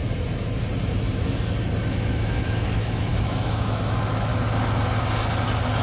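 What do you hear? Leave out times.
Large diesel engine idling steadily, a low hum.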